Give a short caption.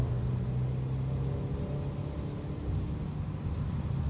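Kia cee'd GT's turbocharged four-cylinder engine heard from inside the cabin at speed, droning steadily and rising and falling in pitch as the car accelerates and eases off, over tyre and road noise.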